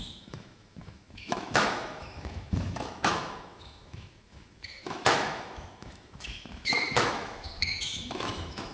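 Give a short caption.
Squash rally.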